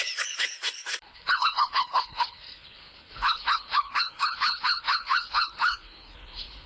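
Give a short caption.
Animal calls. First come a few drawn-out pitched cries.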